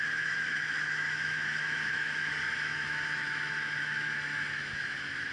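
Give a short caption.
Polaris Indy snowmobile engine running steadily at cruising speed, heard from on board the moving sled.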